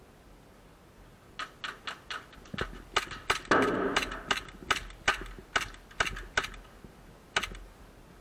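A BB gun fired in a rapid string of sharp cracks, two to three a second for about five seconds, with one last shot near the end.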